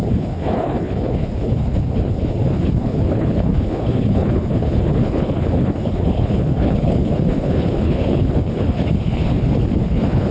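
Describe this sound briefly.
Strong wind buffeting a helmet-mounted camera's microphone at downhill skateboarding speed: a loud, steady low rush.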